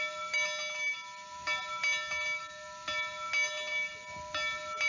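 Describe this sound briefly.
Monson Railroad No. 3, a 1912 Vulcan two-foot gauge Forney steam locomotive, starting away with steam hissing from its open cylinder cocks.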